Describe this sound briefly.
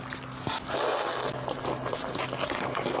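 Close-miked eating sounds: mouth clicks and chewing of broth-soaked maoxuewang.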